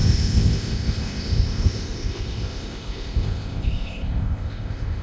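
Road traffic: a motor vehicle passing close, its engine rumble and tyre noise loudest at the start and then fading.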